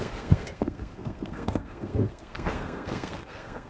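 Rummaging through gear in a car boot to pull out a Jetboil gas stove: rustling of bags and clothing with a few irregular light knocks and clunks, a sharper click about half a second in.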